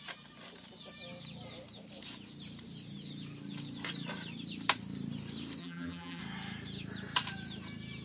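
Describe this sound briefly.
Chickens clucking, with rustling and sharp clicks and taps scattered throughout.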